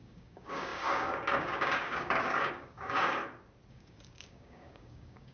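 3D-printed plastic gears being pulled off a printer's build sheet and their brim peeled away: crackling, scraping rustles for about three seconds, then a few light plastic clicks.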